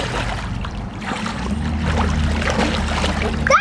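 Pool water splashing and sloshing as a child swims through it, with a child's voice breaking in near the end.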